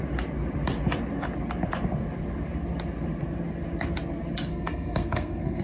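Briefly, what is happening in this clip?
Buttons on a Yanmar air conditioner's wired remote controller being pressed again and again, giving irregular sharp clicks over a steady low hum.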